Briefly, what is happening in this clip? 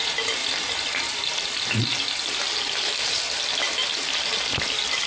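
Marinated fish pieces sizzling as they shallow-fry in hot oil in a nonstick frying pan, a steady hiss, with a few light knocks as more pieces are laid in from the bowl.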